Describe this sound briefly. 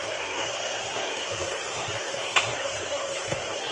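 Steady whir of a running fan with a faint hum, and a few light clicks.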